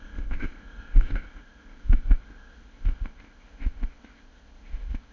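Dog sled travelling over a packed snow trail: low thumps and knocks about once a second over a steady hiss.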